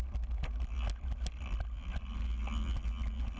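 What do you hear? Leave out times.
Mountain bike riding down a dirt singletrack: wind buffets the handlebar camera's microphone in a heavy, steady rumble over the noise of the knobby tyres rolling on dirt. Sharp clicks and rattles from the bike come through now and then.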